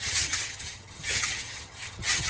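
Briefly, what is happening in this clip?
People bouncing on a trampoline.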